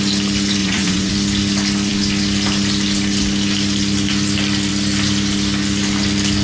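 Hot oil sizzling in a frying pan, an even crackle with small pops, over a steady low hum.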